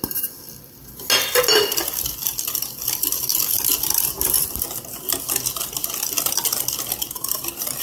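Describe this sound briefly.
A wire whisk beating a thick batter in a glass mixing bowl: rapid, light clinks and scraping of the wires against the glass.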